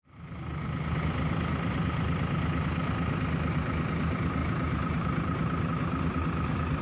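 Diesel coach bus engines idling steadily: an even low rumble with a thin steady whine above it. It fades in after a brief silence at the start.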